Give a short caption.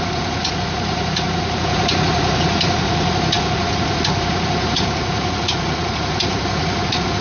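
Massey Ferguson 260 tractor's diesel engine running steadily under load, driving a tubewell pump through its PTO shaft and a flat belt pulley.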